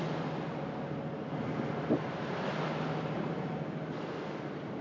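Bow wave rushing and sea spray along a sailboat's hull, with wind buffeting the microphone and the boat's engine humming steadily and faintly underneath while it motors into the wind.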